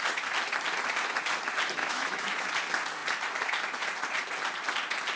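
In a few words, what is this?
applause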